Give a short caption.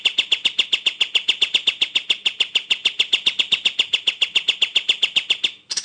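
Songbird call.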